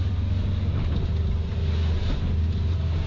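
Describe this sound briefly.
A motorboat's engine drones steadily under way through big swells.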